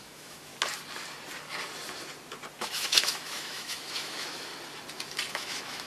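Paper and fabric being handled: after a quiet start, a light click about half a second in, then soft, irregular rustling.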